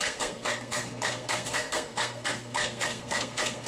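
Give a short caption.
Home-built one-valve four-stroke gasoline engine being turned over by belt.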